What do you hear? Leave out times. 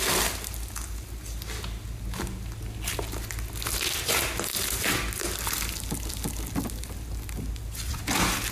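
Hands kneading and squeezing floam (slime packed with small foam beads): irregular crackles and pops coming in clusters as the beads and sticky slime are pressed and pulled apart.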